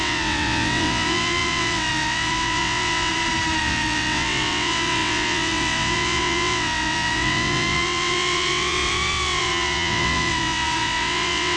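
GEPRC CineLog35 ducted FPV cinewhoop's motors and propellers whining steadily, heard up close from its onboard GoPro, the pitch wavering gently as the throttle shifts in a slow hover-and-orbit.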